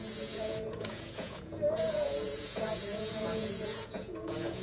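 Airbrush spraying paint onto a fabric jacket: a hiss of air that stops and restarts several times as the trigger is released and pressed again, with a longer pause near the end.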